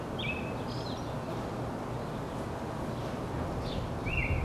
Soundscapes > Urban
exterior deck 20250428 3
Part of my "home ambience journal" pack, documenting an urban location over time under different environmental conditions. See the pack description for more about this location and its sonic characteristics. The ambiance of the rear deck of a house in the Central Hill neighborhood of Somerville, Massachusetts, in the Boston region. Recorded on 2025-04-28 at about 15:50. It was a sunny, clear spring day, temperature 75F / 24C, low humidity. Audible elements:
birds: American Robin (Turdus migratorius), Downy Woodpecker (Dryobates pubescens), possibly House Sparrow (Passer domesticus).
distant traffic from the elevated I-93 highway
wooden windchime
motor vehicles on nearby streets
motors and fans
wind
Recorded with a Sony PCM-D50, with mics in the 120-degree (wide) position, using a windscreen. Processing: 2-octave highpass filter at 80Hz.
ambiance, ambience, massachusetts, boston, spring, field-recording, birds, somerville-ma